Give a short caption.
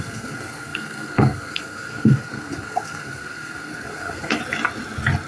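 Water boiling in a stainless-steel saucepan, bubbles popping and crackling, as a wooden spoon stirs and knocks against the pan several times.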